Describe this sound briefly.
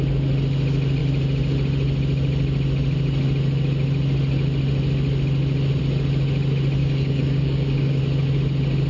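Robinson R44 Raven II helicopter in level cruise flight: its six-cylinder Lycoming piston engine and rotors make a loud, steady drone heard from inside the cabin, dominated by a deep hum that holds one pitch.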